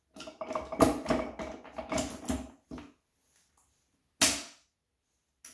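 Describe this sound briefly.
Irregular metallic clinks and knocks as a Honda YS1 B-series transmission's gear shafts and shift forks are handled and fitted into the aluminium case, some with a short ring, with quiet gaps in between.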